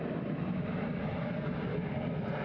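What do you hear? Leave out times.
A Boeing 717's twin rear-mounted jet engines running loud and steady on the runway, with thrust reversers deployed on the landing rollout.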